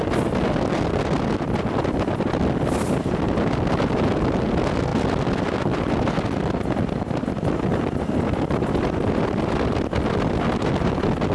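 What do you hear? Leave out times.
Wind rushing over the microphone of a camera held out of a moving train's window, with the coach's running noise beneath. A steady rush with a few short high hisses.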